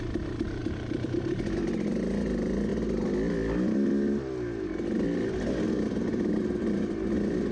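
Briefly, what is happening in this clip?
Dirt bike engine running under way on a trail, its pitch rising and falling repeatedly as the throttle is opened and closed, with several sharp revs up and back down.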